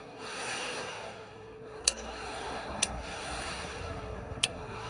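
Someone eating instant noodles from a steel bowl: steady breathy slurping, with three sharp clinks of the utensil against the bowl.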